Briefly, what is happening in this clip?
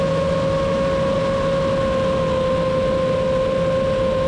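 A seven-inch FPV quadcopter's T-Motor F90 brushless motors and propellers holding steady cruise throttle: an even, unchanging hum over a constant rushing noise.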